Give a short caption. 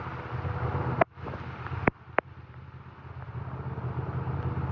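A quad bike's engine running and revving up and down as it drives through fast-flowing floodwater, over a steady low rumble.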